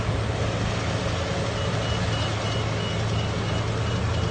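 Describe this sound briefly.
John Deere sugar cane harvester and a tractor hauling a cane wagon beside it, their engines running steadily under load with a low drone as the harvester works through the cane.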